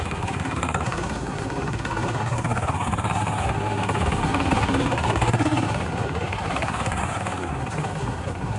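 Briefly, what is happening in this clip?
Diesel engine of a homemade boat tractor running steadily under load with a fast knocking beat as the tractor churns through deep mud.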